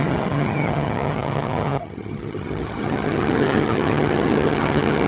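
Ocean surf breaking and washing onto a sandy beach, with wind rumbling on the microphone. The sound shifts abruptly a little over one and a half seconds in, and the low rumble grows stronger after that.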